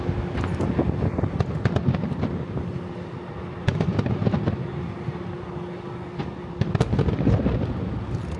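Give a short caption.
Starmine fireworks, rapid-fire aerial shells bursting over the sea.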